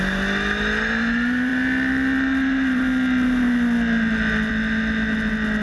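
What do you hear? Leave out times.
Honda CBR1000RR sport bike's inline-four engine running hard on track, with wind rush.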